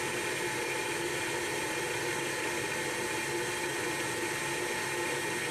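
Grizzly G0704 mini mill's belt-driven spindle and its VFD-driven motor running steadily at about 2300 rpm, with the drive set to 45 Hz. It makes a steady hum with a few held tones over an even hiss of air.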